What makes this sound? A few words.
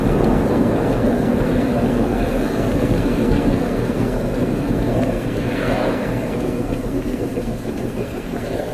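car interior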